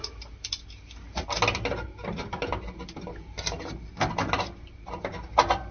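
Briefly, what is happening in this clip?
Hand tools and metal fittings clicking and clinking irregularly as a boiler's faulty thermocouple is being removed from the gas valve.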